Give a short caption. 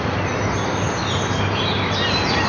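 Outdoor ambience of several birds chirping and singing over a faint steady hiss.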